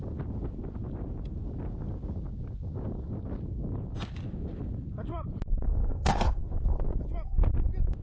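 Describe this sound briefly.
Wind buffeting the microphone of a gun-mounted camera, with scattered sharp knocks and cracks.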